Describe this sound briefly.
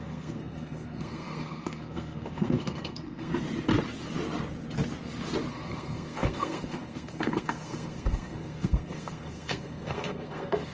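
A cardboard kit box being slit open with a hobby knife and opened by hand, with crinkling plastic parts bags and scattered sharp clicks and knocks.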